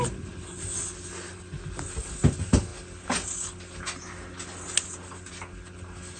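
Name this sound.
cat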